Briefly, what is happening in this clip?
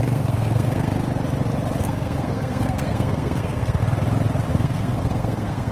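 Small underbone motorcycle engines running steadily at low speed as the bikes crawl through mud.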